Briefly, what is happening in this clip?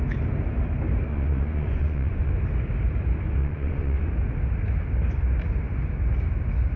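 Steady low road rumble of a moving vehicle, heard from inside, with a few faint clicks.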